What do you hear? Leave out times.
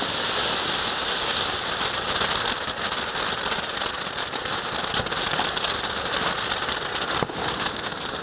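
Ground fountain firework spraying sparks: a steady loud hiss thick with rapid crackles.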